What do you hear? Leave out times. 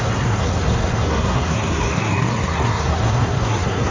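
An insect, such as a cricket, trilling in one steady high tone, with a few faint chirps over a low outdoor background hum.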